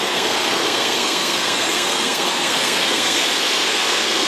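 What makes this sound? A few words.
jet aircraft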